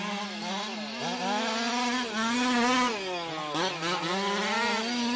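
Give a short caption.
Small two-stroke gas engine of a 1/5-scale HPI Baja-based RC car running laps, its pitch rising and falling continuously with the throttle through the turns, with two brief lulls.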